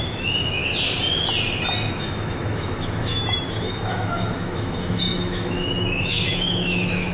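Birds chirping, with two busier flurries of chirps, one about a second in and another about six seconds in, over a low steady hum.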